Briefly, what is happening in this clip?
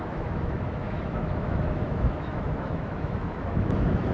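Steady low drone of a 1966-built inland motor cargo ship's engine as it manoeuvres alongside the quay, mixed with wind rumbling on the microphone.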